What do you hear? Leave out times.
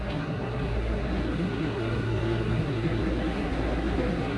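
Bobcat skid-steer loaders' diesel engines running steadily.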